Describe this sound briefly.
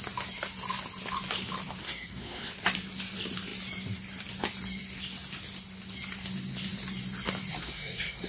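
Insects calling: a steady high-pitched trill.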